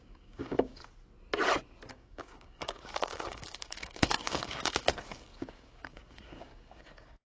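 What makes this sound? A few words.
shrink wrap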